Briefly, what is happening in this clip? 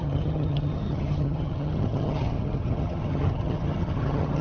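Motorcycle riding at steady road speed: a continuous engine drone under heavy wind rumble on the bike-mounted camera's microphone.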